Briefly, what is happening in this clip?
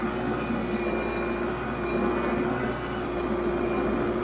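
Compact Kubota tractor's diesel engine running steadily, heard from the operator's seat while hauling a loader bucket of gravel.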